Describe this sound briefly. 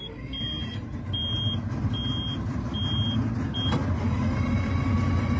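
Boat's twin Yamaha 200 outboard motors starting and running.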